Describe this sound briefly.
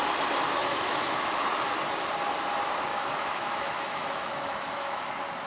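A train passing on an elevated railway viaduct.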